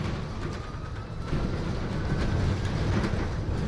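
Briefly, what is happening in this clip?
Electric drive whine of a MAN Lion's City Hybrid bus heard from inside, over road rumble and rattling. The whine rises in pitch as the bus speeds up and falls as it slows.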